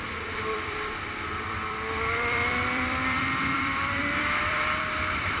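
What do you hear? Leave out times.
A 600cc sport bike engine at racing pace, heard from an onboard camera. Its pitch climbs under hard acceleration and falls off repeatedly under braking and gear changes through the corners, with constant wind rush over the bike.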